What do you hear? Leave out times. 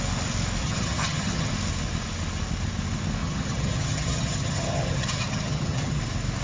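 Black Shark 800 remote-control tracked slope mower's 764 cc two-cylinder petrol engine running steadily as it mows along a stand of tall reeds.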